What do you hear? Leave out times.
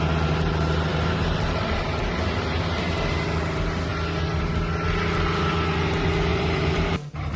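Off-road 4WD's engine idling steadily, with a low, even hum.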